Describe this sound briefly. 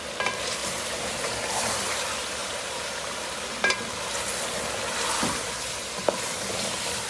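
Chicken pieces frying in hot oil in a metal pot: a steady sizzle, with repeated bursts of a spatula stirring and scraping against the pot and a few sharp clacks.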